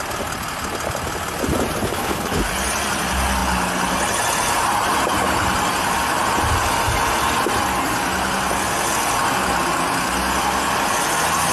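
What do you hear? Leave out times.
Off-road 4x4 engine running at low revs while crawling over rough gravel, with scattered knocks and clicks from the vehicle and stones.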